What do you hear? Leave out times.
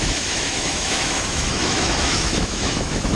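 Snowboard riding down a groomed run.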